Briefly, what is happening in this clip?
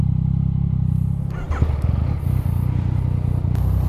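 Yamaha Tracer 900 GT's three-cylinder engine, likely through an Akrapovic exhaust. It first runs low and uneven.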